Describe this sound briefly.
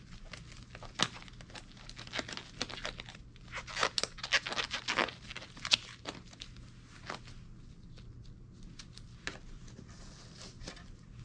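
Blue disposable exam gloves being pulled on.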